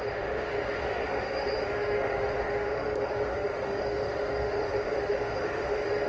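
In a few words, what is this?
train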